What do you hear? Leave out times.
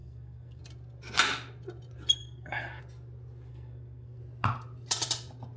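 Metal bread-machine pan knocking and clattering against the machine and a wooden countertop as it is lifted out and handled, its wire handle clinking: about a dozen scattered knocks and clinks, a few close together, over a steady low hum.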